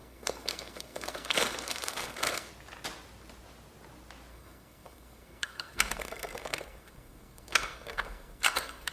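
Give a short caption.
Handling noises as a rubber fork boot is worked by hand onto a motorcycle front fork tube: irregular bursts of crinkling and rustling with small clicks, in several spells separated by quiet pauses.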